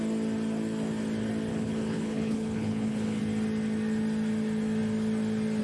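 Speedboat engine running at a steady pitch, with wind and water noise.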